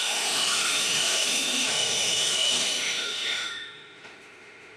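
Table saw ripping a strip off the edge of a long tongue-and-groove cladding board, the blade cutting under load until a little over three and a half seconds in. The saw then runs on much quieter, free of the wood.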